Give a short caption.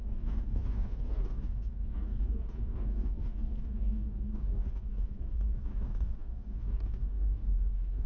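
Toyota Land Cruiser 70's 1HZ straight-six diesel running steadily under way on a dirt forest road, with tyre and gravel noise and short knocks and rattles scattered throughout.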